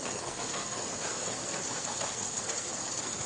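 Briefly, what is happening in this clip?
Belt-driven line-shaft machinery of an old grain mill running: overhead shafts turning big pulleys with flat belts, a really noisy, steady mechanical clatter with faint ticks and a constant high whine.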